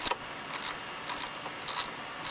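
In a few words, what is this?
ratchet wrench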